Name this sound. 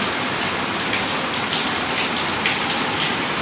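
shower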